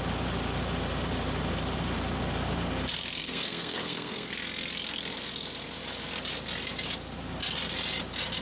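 Frontier WC1105 PTO-driven wood chipper running with a steady hum. From about three seconds in, a dense rattling, crackling noise as a branch is fed in and chipped.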